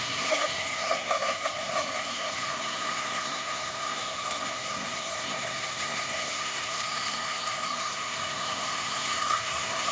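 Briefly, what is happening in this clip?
Band saw ripping a small block of wood into a thin strip, a steady machine whine under load.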